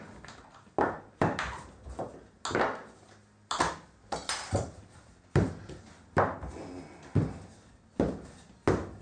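Wooden rolling pin working laminated croissant dough on a stainless-steel worktable: a sharp knock with each stroke, about one a second, each fading quickly.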